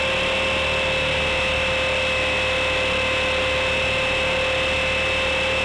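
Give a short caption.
Blade 400 electric RC helicopter in flight, heard very close from a camera mounted on it: a loud, steady whine from the motor and rotors, holding one pitch throughout, with rushing noise underneath.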